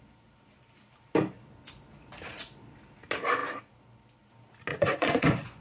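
A metal spoon knocking, scraping and clinking against a plastic container and a plate as sauce is scooped onto a tortilla. There are a few separate knocks, a short scrape in the middle, and the loudest clatter near the end.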